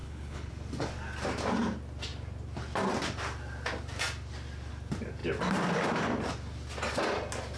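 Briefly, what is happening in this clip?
Objects being handled, shifted and set down: a series of knocks, clatter and scrapes.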